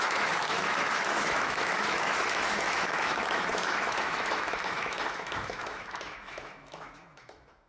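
Audience applauding: dense, steady clapping that fades out over the last three seconds or so.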